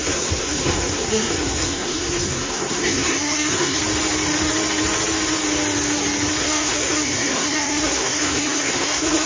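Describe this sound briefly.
Electric stand mixer running steadily, its dough hook kneading bread dough in a steel bowl as the dough is worked until it develops its gluten.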